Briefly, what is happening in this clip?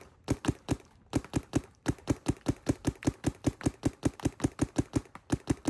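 Planet Eclipse Etha 3M paintball marker firing.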